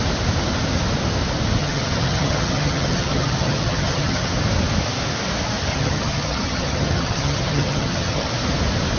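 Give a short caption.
Nugget Falls, a tall waterfall of glacier meltwater tumbling over rock tiers, rushing with a loud, steady roar.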